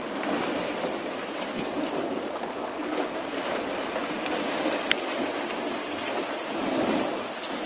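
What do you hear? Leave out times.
Dragon's Mouth Spring, a hot spring surging and splashing out of its steaming cave: a steady rushing, sloshing water noise with a few sharper splashes.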